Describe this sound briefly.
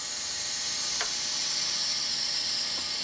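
Air hissing into a 0.9 cubic foot vacuum oven through its valve as the shipping vacuum is released.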